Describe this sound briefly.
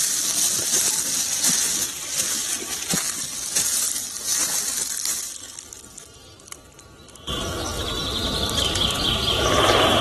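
Irregular crackling and rustling of dry forest-floor litter of leaves, needles and twigs while moving through the woods.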